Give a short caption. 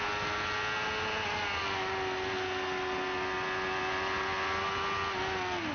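Shortcar race car's engine running at high revs under full load, heard from the cockpit.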